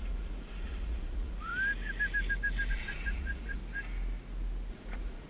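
A clear whistled call: a short rising note about one and a half seconds in, then about a dozen quick short notes at one pitch, drifting slightly lower, over about two seconds.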